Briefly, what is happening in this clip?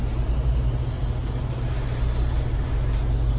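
Glass-walled elevator car descending, a steady low rumble of the moving cab.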